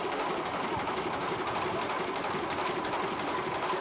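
Engine of a small narrow-gauge train locomotive running steadily, loud and close, with a fast, even rattle.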